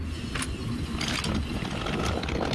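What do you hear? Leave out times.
Metal lathe running steadily with a hum of several steady tones, its chuck spinning a twist drill as a hand-held metal sprocket is fed onto the bit to drill a hole.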